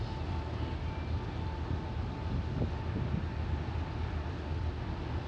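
A boat's engine running with a steady low rumble, under the rush of wind and the churning wake.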